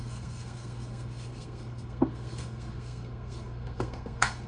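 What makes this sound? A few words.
kitchen handling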